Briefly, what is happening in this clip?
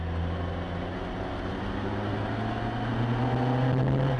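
Classic Mini's engine heard from inside the car, running at low speed with its note slowly sinking and rising with the throttle.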